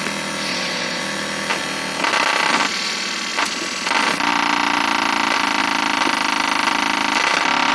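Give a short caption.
A pair of 1978 Soviet 4GD-35-62 4-ohm loudspeakers playing low test tones from a frequency generator, stepped up about a hertz at a time in the 40 to 55 Hz range, heard as a buzzing drone rich in overtones.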